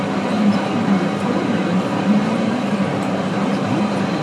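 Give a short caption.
Case IH MX170 tractor running steadily under load while driving a New Holland 1432 discbine mower through hay, a constant engine and driveline drone heard from inside the tractor cab.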